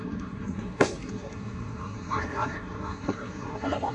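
A cricket bat strikes the ball once, a single sharp crack about a second in, followed by faint voices of players calling out.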